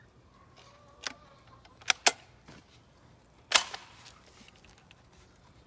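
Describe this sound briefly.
A few sharp metallic clicks and clacks from a Tokarev TAR-12P 12-gauge semi-automatic shotgun being handled as a shell is port-loaded through the ejection port and the action closed.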